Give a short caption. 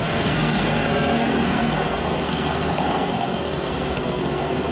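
Chainsaw cutting into a palm trunk.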